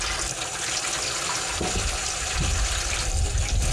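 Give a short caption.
Tap water running hard into a stainless steel sink as young onions are rinsed under it by hand.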